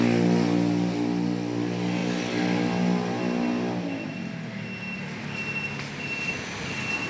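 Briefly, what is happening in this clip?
A motor vehicle's engine running close by on the street.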